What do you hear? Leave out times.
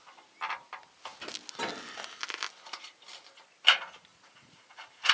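Close handling noises: scattered sharp clicks and short bursts of rustling as hands work on wiring and a sleeve brushes near the microphone.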